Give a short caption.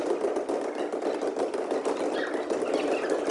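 Steady, echoing din of a school gymnasium, with short high squeaks scattered through it from sneakers on the hardwood court.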